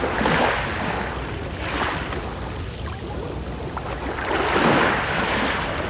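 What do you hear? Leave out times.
Small sea waves breaking and washing up over a pebble beach.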